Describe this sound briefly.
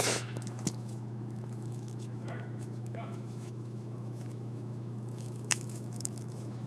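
Sharp, scattered cracks and knocks of a phone being stamped on and struck against stone.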